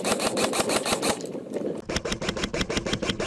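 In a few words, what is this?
airsoft rifle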